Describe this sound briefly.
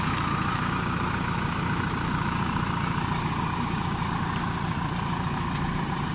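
JCB 3DX backhoe loader's diesel engine running, revving up and dropping back several times as the machine works, with a high whine that rises and falls with the revs.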